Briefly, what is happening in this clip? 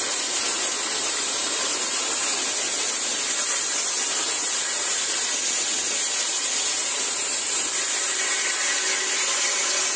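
Diesel-powered circular saw ripping a log lengthwise into planks: a loud, steady, high-pitched cutting noise over the running 24 hp diesel engine.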